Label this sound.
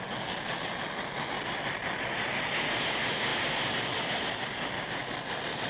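steam locomotive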